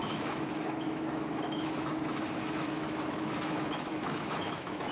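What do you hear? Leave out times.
Interior running sound of a Mitsubishi Fuso Aero Midi KK-MK23HM route bus under way: a steady drone from the diesel engine and drivetrain mixed with road noise. The drone holds steady.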